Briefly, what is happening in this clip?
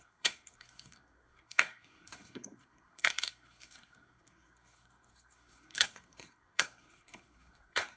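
Dyed gym chalk blocks being snapped and crumbled by hand.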